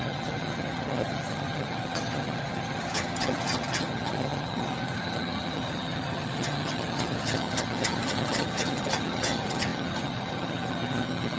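Automatic bottle capping machine and conveyor running with a steady mechanical hum, while irregular sharp clicks and clatter of plastic bottles and caps come in clusters from about two and a half seconds in until near the end.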